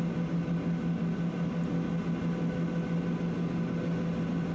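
Steady engine drone inside the cabin of a taxiing Boeing 737-800, its CFM56-7B turbofans running at low taxi power, with a constant low hum and no change in pitch.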